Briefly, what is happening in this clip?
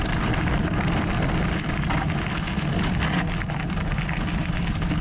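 Enduro mountain bike rolling downhill on a loose gravel and dirt track: steady tyre noise over the stones, with constant small rattles and clicks from the bike, and wind rushing over the microphone.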